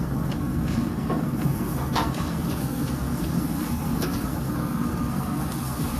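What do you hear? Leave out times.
Metal spatula scraping and clicking a few times against a pellet grill's grate as it is run under turkey burgers to free them from sticking, over a steady low rumble.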